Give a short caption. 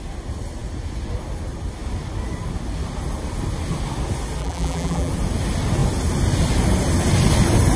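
Steam locomotive 35018 British India Line, a rebuilt Merchant Navy class Pacific, approaching and passing close by with its train.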